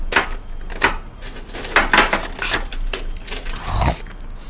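A string of sharp clicks and knocks from juice glasses and a glass jar being drunk from and set down on the table, then a softer rustle about three seconds in as the momos are picked up to eat.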